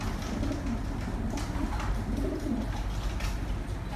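Racing pigeon cooing: two low, rolling coos, one in the first second and another a little past the middle, with a few faint clicks from handling.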